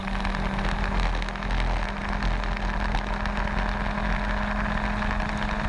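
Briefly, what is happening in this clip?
Racing kart engine running hard at speed, its pitch holding nearly steady with only slight rises and dips, over steady wind and road rush on an onboard microphone.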